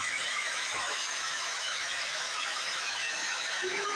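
Electric heat gun blowing steadily with an even, hissing rush of air, drying acrylic paint on a wooden cutout.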